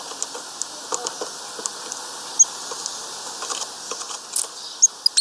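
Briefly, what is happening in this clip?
Great tit pecking and tapping at seeds on the wooden feeder perches: irregular quick taps and ticks.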